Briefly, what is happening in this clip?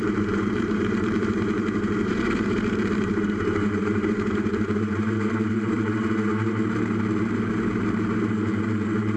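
Brushless Tiger motors and propellers of a 6S Iconic-X FPV multirotor, heard through its onboard camera in flight. They make a steady, loud, multi-tone hum whose pitch shifts slightly as the throttle changes.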